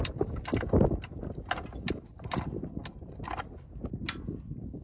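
Hi-Lift jack being pumped to raise a truck: the steel climbing pins clack against the holes of the bar with each handle stroke, a run of sharp metal clicks about two to three a second.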